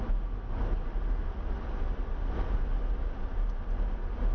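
Lamborghini Huracán's V10 engine running steadily under light throttle, heard inside the cabin together with road and wind noise as a dense, even low drone.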